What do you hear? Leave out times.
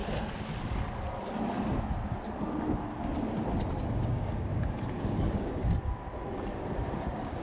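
Wind rumbling hard on the microphone, with choppy water washing against the rocks.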